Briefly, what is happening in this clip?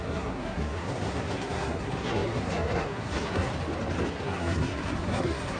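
Loaded freight flatcars rolling past at steady speed: a continuous rumble of steel wheels on rail, with repeated clicks and knocks as the wheels cross rail joints.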